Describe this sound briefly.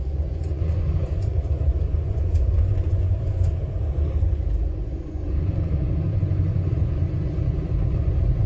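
City route bus heard from inside the cabin while driving: a steady low engine and road rumble.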